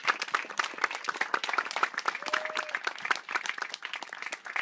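Audience applauding, many hands clapping, the clapping thinning out over the last second or two.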